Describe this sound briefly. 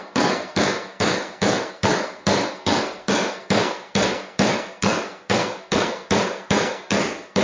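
A hammer repeatedly striking a nail being driven through an iPod touch into a wooden block.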